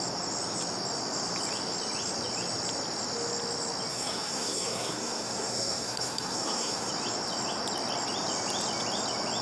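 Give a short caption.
A steady, high-pitched insect chorus trilling without a break.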